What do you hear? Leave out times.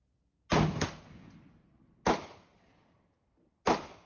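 AR-15 pistol fired semi-automatically.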